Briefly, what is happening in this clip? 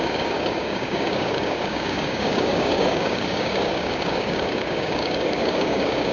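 Buell 1125R's V-twin engine running at road speed, mixed with steady wind and road rush on the microphone.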